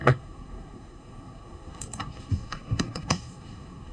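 Computer keyboard keys being pressed: a few separate clicks, one just after the start, then a cluster of keystrokes from about two to three and a half seconds in, and one more near the end.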